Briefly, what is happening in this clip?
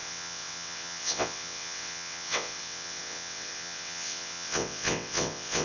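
Hammer blows on a punch set in the bore of a Kawasaki KX250 Unitrack linkage rocker, driving at rusted needle bearings.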